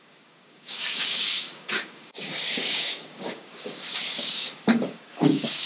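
A tack cloth swishes over the sanded cedar-strip kayak hull in four long wiping strokes, picking up dust before varnishing. There are two soft knocks about four and a half seconds in.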